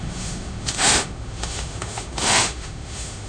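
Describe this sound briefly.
Hands crumbling clumps of dry, dusty sand and brushing through loose sand, giving short crunching rustles at irregular intervals.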